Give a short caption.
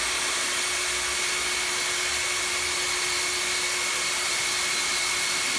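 Steady, loud hiss of a self-serve car wash's high-pressure spray wand.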